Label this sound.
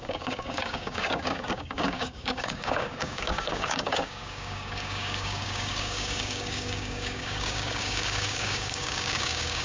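water pump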